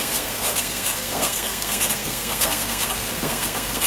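A felt-tip pen writing by hand on a sheet of paper: very faint, irregular little strokes and scratches of the tip across the paper.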